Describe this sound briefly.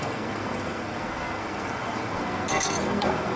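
A metal ladle and a wire-mesh noodle strainer clinking against a ceramic bowl.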